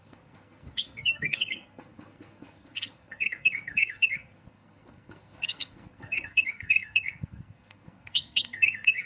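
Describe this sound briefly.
White-eared bulbul singing in its cage.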